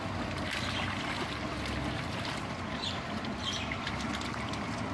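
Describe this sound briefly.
Water trickling and splashing as a wet fishing net is handled in shallow pond water, with a few short splashes.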